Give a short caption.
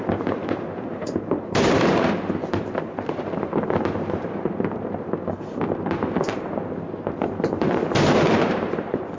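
New Year's Eve fireworks and firecrackers going off all around: a continuous crackle of many distant bangs.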